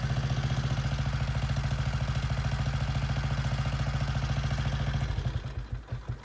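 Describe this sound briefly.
1937 Rudge Ulster 500cc four-valve, twin-port single-cylinder engine being started with its carburettor tickled and the half-compression lever out.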